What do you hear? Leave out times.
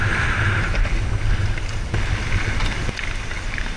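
Bicycle ride noise on a bike-mounted camera: a steady low rumble of wind and vibration on the microphone as the tyres roll over a dirt trail.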